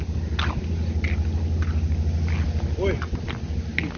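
Footsteps on brick paving, soft knocks about every half second, over a steady low rumble; a brief voice call comes near the end.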